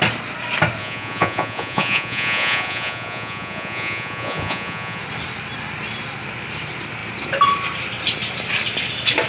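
Small birds chirping in many short, high notes, with a few light knocks and clicks from objects being handled.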